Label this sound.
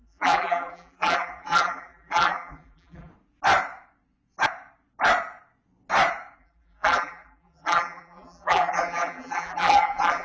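dog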